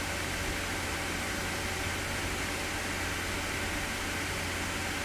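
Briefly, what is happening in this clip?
Steady whir of racked servers' cooling fans: an even rushing noise with a low hum underneath.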